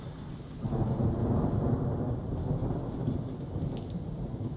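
Rolling thunder: a low rumble that swells suddenly about a second in, then slowly dies away.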